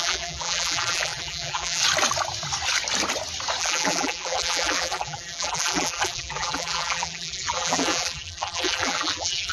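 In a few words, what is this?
wading footsteps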